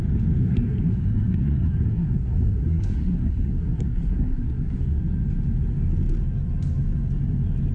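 Steady low rumble inside the cabin of an Airbus A330-200 rolling out on the runway just after touchdown, with its spoilers raised. A few faint clicks and rattles sound through it.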